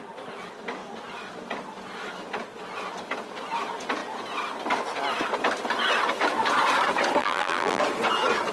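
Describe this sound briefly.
Small 2 ft gauge colliery steam locomotive running slowly past, with an irregular clatter of clanks and knocks from its running gear and wheels.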